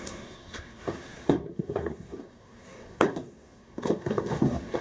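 Metal battery terminal clamps handled on a workbench: scattered small clicks and knocks, with two sharper knocks about a second and a half and three seconds in, then a cluster of lighter taps near the end.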